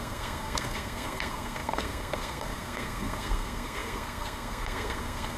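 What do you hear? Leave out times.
Soft scuffs and scattered faint clicks of two cats play-fighting on carpet, irregular rather than a steady tick, over a faint steady hum.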